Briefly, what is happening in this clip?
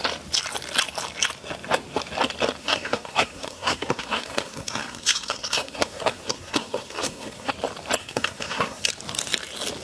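Close-miked eating: a person biting and chewing food, with a dense, continuous run of crackling, crunching mouth clicks.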